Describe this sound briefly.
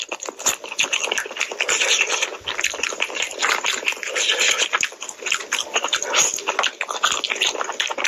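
Close-up eating sounds: fingers squelching as rice is mixed with curry gravy on a steel plate, and wet chewing and lip-smacking as handfuls are eaten. The sound is a dense crackle of small wet smacks and clicks.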